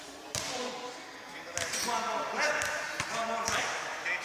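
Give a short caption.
Several basketballs being bounced on a sports-hall floor in irregular, overlapping dribbles, with people's voices talking in the background.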